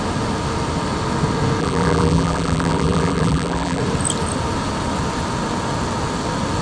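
Precision Matthews PM-25MV benchtop mill running steadily with a motor whine while drilling holes with a number 29 drill bit.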